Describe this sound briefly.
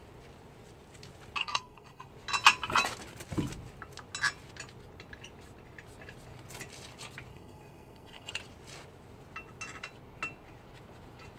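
Scattered metallic clinks and clicks of wheel nuts and tools being handled at a car's steel wheel hub.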